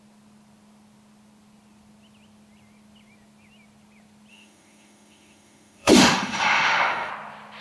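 A single .308 rifle shot from a Remington rifle, one sharp crack about six seconds in, followed by an echoing tail that fades away over the next two seconds.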